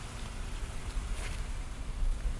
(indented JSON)
{
  "title": "Binckhorst, Laak, The Netherlands - field recording workshop",
  "date": "2012-05-21 12:30:00",
  "description": "recording cars sounds and the sounds near the fence.",
  "latitude": "52.07",
  "longitude": "4.33",
  "altitude": "1",
  "timezone": "Europe/Amsterdam"
}